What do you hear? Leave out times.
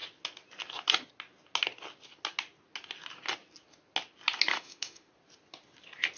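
Pink slime being peeled and pulled out of a plastic ice cube tray by hand, giving irregular clusters of sticky crackles and small pops as it comes away from the tray.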